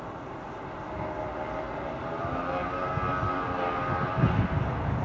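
Class 440.2 (Alstom Coradia Continental) electric multiple unit approaching slowly over points. It makes a whining tone that swells through the middle, and its wheels give a loud low knock about four and a half seconds in.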